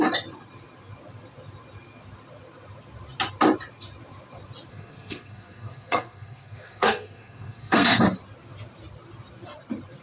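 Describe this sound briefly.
Rice being dished from a rice cooker onto a ceramic plate: scattered knocks, clinks and scrapes of the cooker lid.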